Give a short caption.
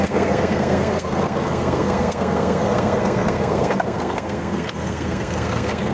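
Single-engine light aircraft's piston engine and propeller, heard from inside the cabin during landing.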